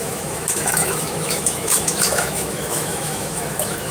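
Coconut milk trickling from a steel mesh strainer into a steel pot as wet ground coconut is squeezed by hand, with a few light clicks.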